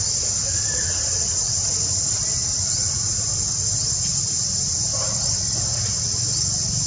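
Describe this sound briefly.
Steady, unbroken high-pitched insect chorus over a low rumble.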